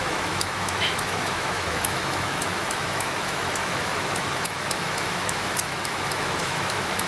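Sugar glider crunching fried pork rind, with small irregular crackling clicks two or three times a second over a steady low hum.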